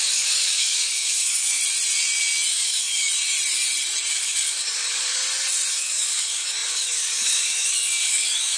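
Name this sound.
angle grinder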